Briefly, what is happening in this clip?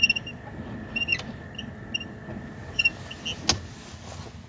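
Handling sounds inside a car.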